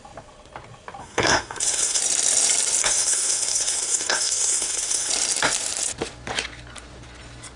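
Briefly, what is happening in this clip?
Oil sizzling in a nonstick frying pan as a pork-filled rice paper wrap fries and is pressed flat with a spatula. A few sharp clicks are heard.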